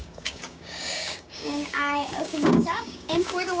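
Brief snatches of indistinct speech.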